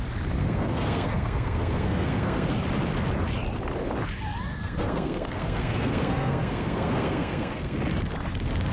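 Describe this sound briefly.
Wind rushing over and buffeting the camera's microphone as a skydiver descends under an open parachute. It is a loud, steady noise that swells and dips.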